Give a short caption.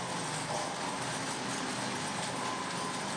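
Z-type bucket elevator running, with a steady mechanical noise from its drive and chain-mounted stainless steel buckets. A couple of sharp metallic clinks.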